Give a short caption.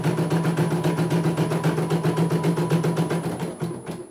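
CNY E900 computerised embroidery machine stitching at a fast, even rhythm.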